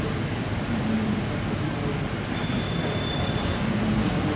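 ЭП2Д electric train running, heard from inside the carriage: a steady low rumble throughout. About halfway through, a high hiss sets in with a thin, high squeal for about a second, then stops just before the end.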